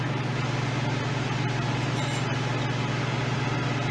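Steady low hum over a faint even hiss, kitchen room tone with no other sound standing out.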